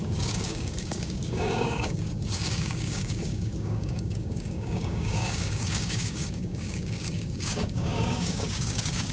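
Knife slicing through raw tuna on a plastic cutting board, with the crinkle of a thin plastic glove, over a steady low hum. Two brief pitched squeaks, about one and a half seconds in and again about seven and a half seconds in.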